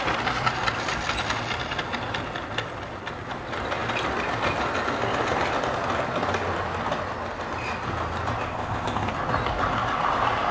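Model railway train running along the track: a steady motor whir with light clicking of wheels over the rail joints, getting louder near the end as it comes closer.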